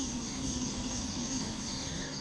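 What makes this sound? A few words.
RC car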